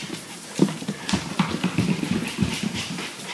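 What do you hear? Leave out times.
A Coton de Tulear puppy's claws tapping quickly and irregularly on a hardwood floor as it runs, mixed with a person's footsteps in socks.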